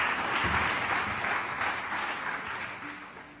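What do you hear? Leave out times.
Audience applauding.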